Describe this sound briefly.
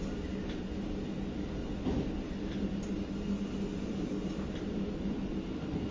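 Diesel train running along the line, heard from the driver's cab: a steady engine drone with occasional sharp knocks from the wheels and track.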